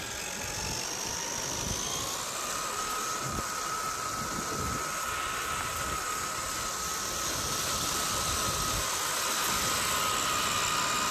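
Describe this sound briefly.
Radio-controlled cars driving over rough ground.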